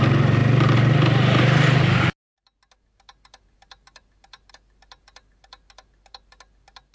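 A motorcycle engine running as the bike is ridden, cutting off abruptly about two seconds in. It is followed by a faint run of quick typewriter-style key clicks, about three a second.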